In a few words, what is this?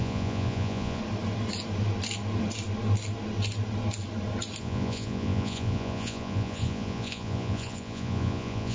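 salt shaker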